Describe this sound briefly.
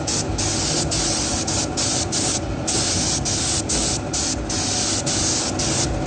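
Air spray gun spraying a finish, a steady hiss cut by many brief pauses as the trigger is let off and squeezed again.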